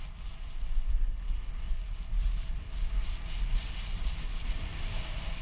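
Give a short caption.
Mountain bike riding a gravel trail, heard from a camera on the bike or rider: wind buffeting the microphone with a steady rumble, and tyre-on-gravel and bike rattle noise.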